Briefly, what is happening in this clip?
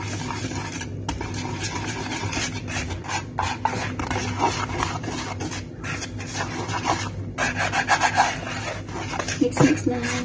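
Wire balloon whisk mixing flour, milk powder and egg into pancake batter in a large bowl: continuous rapid scraping and rubbing of the wires against the bowl and through the thick mix, with a few brief pauses.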